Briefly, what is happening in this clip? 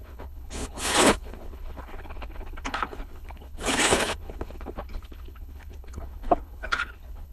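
Close-miked eating of ramen.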